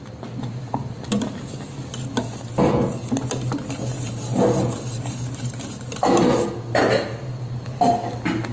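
Wire whisk stirring custard in a stainless steel saucepan, its wires clinking and scraping against the pan in irregular strokes, the loudest about six seconds in.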